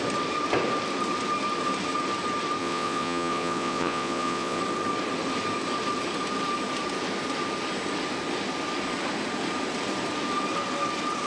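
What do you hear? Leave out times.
Petratto folder-gluer running, a steady loud machine noise from its rollers and carrier belts with a constant high whine.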